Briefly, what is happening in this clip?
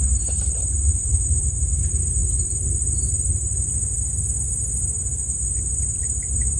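Steady high-pitched chorus of insects, such as crickets, over a low rumble, with a few scattered sharp clicks.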